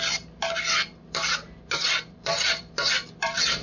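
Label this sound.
spoon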